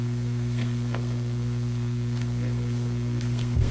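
Steady electrical mains hum in the courtroom's microphone and recording system, with a single low thump near the end.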